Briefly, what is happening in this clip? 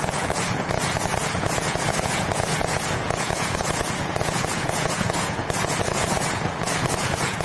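Bigsmile Showbox, a 180-shot compound firework cake with 16 mm tubes, firing. It starts as a dense, continuous barrage of shots and crackling bursts.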